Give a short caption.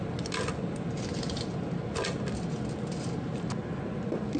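A steady low whir with a handful of light, sharp clicks of dried sweet potato and sweet pumpkin slices dropping into a plastic storage container.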